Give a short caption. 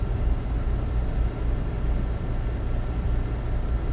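Mercedes-Benz Citaro C2 LE city bus with a Voith automatic gearbox, its diesel engine running steadily.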